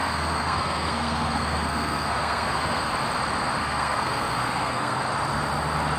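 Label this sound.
traffic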